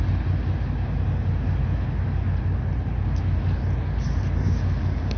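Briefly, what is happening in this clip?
Large ship's engine running with a steady low drone and a constant hum.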